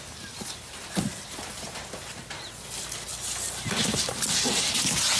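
A baby elephant moving about on sand: a couple of soft thuds early, then louder scuffing and knocking from about three and a half seconds in as it comes up close.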